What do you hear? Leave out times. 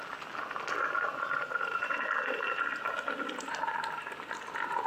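Pot of pumpkin pieces boiling in water.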